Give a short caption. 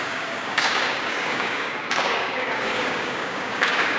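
Ice hockey play in an indoor rink: steady scraping and hissing of skates on the ice.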